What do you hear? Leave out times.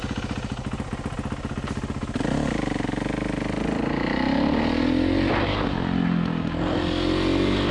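Kawasaki KX450 four-stroke dirt bike and other dirt bikes running and revving on the street, loud, the engine pitch rising and falling again and again as the riders work the throttle.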